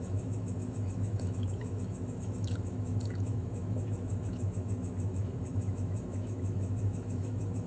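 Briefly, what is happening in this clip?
Close-up chewing and biting of a soft-bun burger, with scattered faint wet mouth clicks. Under it runs a louder steady low hum with hiss.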